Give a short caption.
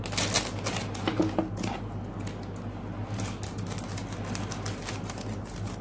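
Plastic model-kit parts being handled.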